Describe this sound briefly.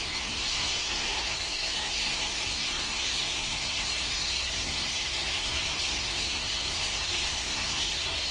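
Sawmill band saw cutting lengthwise through a teak log: a steady, even cutting noise with the low hum of the saw's drive beneath.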